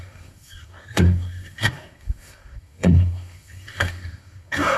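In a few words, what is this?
impacts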